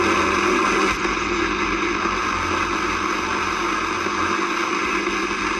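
R109T shortwave receiver hissing with 80-metre band static between transmissions, a steady rushing noise from its speaker; a low hum drops out about a second in.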